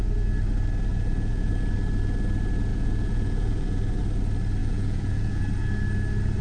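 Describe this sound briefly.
Helicopter in flight, heard from on board: a steady drone of engine and rotor with a rapid low beat, and a thin, constant high whine over it.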